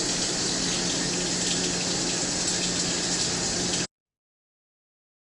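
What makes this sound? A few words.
water tap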